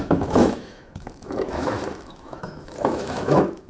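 Rustling and crinkling as a bundled wiring harness and its packaging are handled and pulled from the box, with a few sharp clicks in the first half second.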